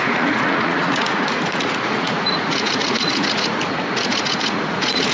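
Rapid camera shutter clicks from several cameras firing in bursts, starting about a second in, over a steady hiss of street noise. A few short high beeps sound among the clicks.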